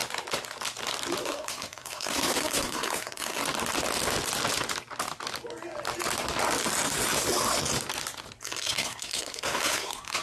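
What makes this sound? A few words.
plastic wrapping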